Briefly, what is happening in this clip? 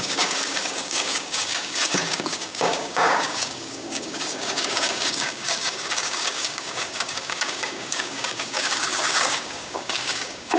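A wheel brush scrubbing a foam-covered alloy wheel: scratchy, hissing bristle strokes with irregular sharp clicks as the brush knocks against the spokes.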